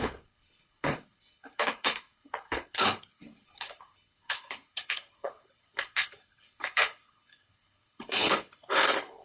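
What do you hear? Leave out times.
Plastic clicks, snaps and knocks of a flathead screwdriver prying the top cover of an Imusa air fryer loose from its clips, coming irregularly.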